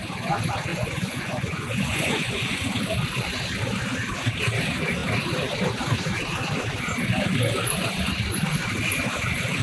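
A column of police motorcycles riding slowly past, their engines a low steady rumble, with faint voices from the onlookers.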